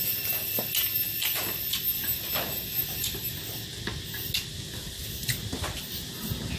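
Small irregular clicks, about one a second, from chewing boiled buffalo skin and picking at fresh herbs, over a faint steady high-pitched tone.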